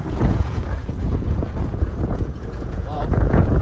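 1994 Mahindra diesel jeep driving on a rough gravel road, its engine running under an uneven clatter of rattles and knocks from the body and tyres on the stones, with wind buffeting the microphone.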